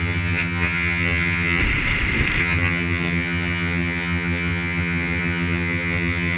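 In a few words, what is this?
locomotive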